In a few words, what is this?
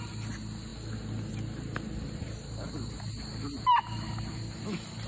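puppy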